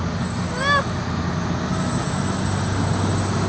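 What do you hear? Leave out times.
Large municipal snow plow's diesel engine running as it approaches and passes close by, growing steadily louder.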